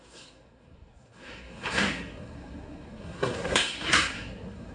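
A handful of sharp slaps and thuds from karate techniques: arms meeting in blocks and strikes, karate gi cloth snapping and bare feet landing on foam mats. The loudest hits come in a quick run about three and a half to four seconds in.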